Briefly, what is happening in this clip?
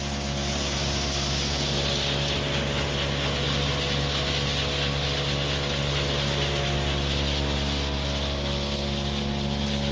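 Almond shelling machine running steadily.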